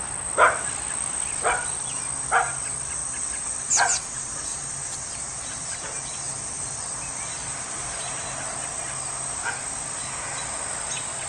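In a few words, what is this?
insects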